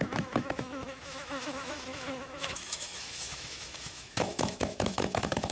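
A buzzing insect with a wavering drone, between two fast runs of sharp clicks or taps. The clicks are the loudest part, about a second's worth at the start and a second and a half near the end.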